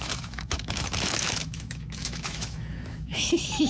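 Small clear plastic zip-lock bags of beads crinkling as they are handled and spread out, with a couple of short vocal sounds near the end.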